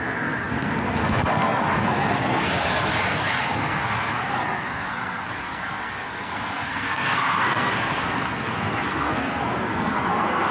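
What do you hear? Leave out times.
Outdoor traffic-like noise: a steady rush of passing vehicles that swells and fades several times.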